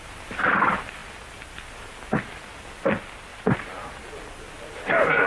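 Footsteps on wooden boards: three sharp knocks. A wooden door is pushed open near the end with a short rasping noise, and a similar rasping noise comes about half a second in.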